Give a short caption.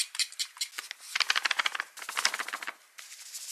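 Kitchen food-prep sounds.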